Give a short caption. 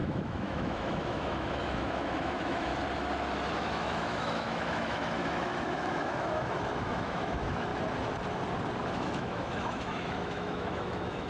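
Small tourist road train, a tractor styled as a steam locomotive on rubber tyres and towing open carriages, driving past.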